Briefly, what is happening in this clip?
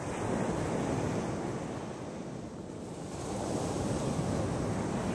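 Surf washing onto a sandy beach.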